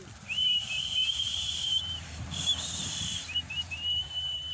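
A person whistling a long, level, high note, broken into three stretches with a few short chirps before the last. A rushing hiss runs behind the first half.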